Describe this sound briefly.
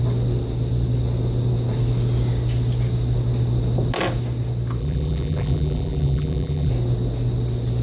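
Small screwdrivers clicking against a model locomotive's pressed-on plastic shell as it is pried loose, a few sharp clicks spread out.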